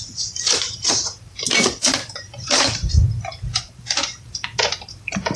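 Irregular light clicks and rustles, a couple a second, from hands working automotive wire into a car's door opening.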